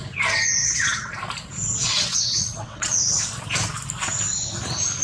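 Short, high-pitched animal chirps and squeaks, one or two a second, several of them falling in pitch.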